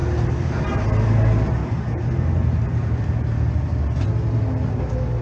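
Heuliez GX217 CNG city bus with its Volvo natural-gas engine, heard from inside while driving: a steady deep engine drone, its pitch sliding down over the last couple of seconds as the revs drop.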